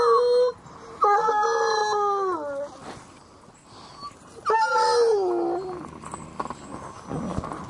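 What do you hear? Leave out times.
Harnessed sled dogs howling: about five loud drawn-out calls, each sliding down in pitch.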